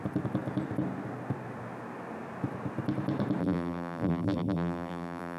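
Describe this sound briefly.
Ambient sound picked up by a camera's built-in microphone.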